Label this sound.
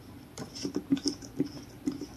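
spray bottle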